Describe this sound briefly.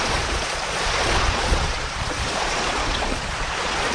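Small waves lapping on a sandy shore in calm, shallow sea water, with wind buffeting the microphone as an uneven low rumble.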